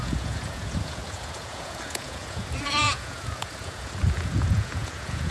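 Sheep bleating: two short, wavering, high bleats, one about two and a half seconds in and another near the end, faint, with some low rumbling in between.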